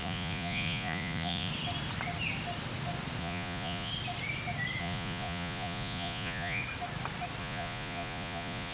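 Forest ambience with birds calling in short chirps and sliding whistles, over an evenly repeated short note about two or three times a second and a steady low hum. A few sharp clicks stand out.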